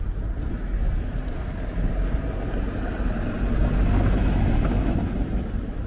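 Wind buffeting the microphone in a rumble, with a vehicle passing on the street that rises to a peak around the middle and fades away.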